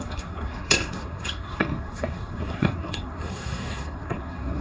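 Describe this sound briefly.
Cutlery clinking and scraping now and then against ceramic plates as a knife cuts into a roast chicken.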